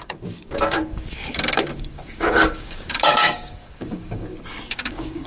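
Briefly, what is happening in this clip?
Hand socket ratchet clicking in several short runs of rapid clicks as a bolt on a single-row corn chopper is turned, with single sharp metal clinks of the tools against the steel between them.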